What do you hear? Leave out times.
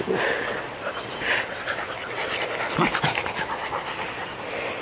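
Puppies play-fighting in a heap: faint panting and scuffling, with a few short sounds.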